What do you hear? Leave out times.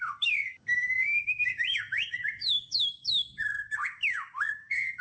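White-rumped shama singing loudly.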